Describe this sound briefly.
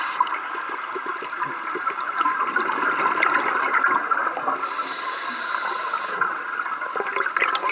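Scuba regulator breathing heard underwater.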